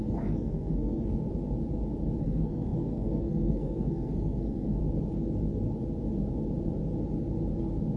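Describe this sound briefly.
A steady low hum made up of several steady tones over a rumble.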